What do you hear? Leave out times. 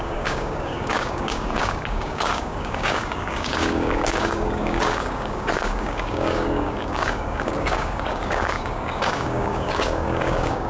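Footsteps crunching on a gravel path at a steady walking pace, each step a short sharp crunch.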